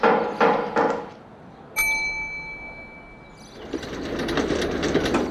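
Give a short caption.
Fast, rhythmic knocking with a ringing metallic pitch.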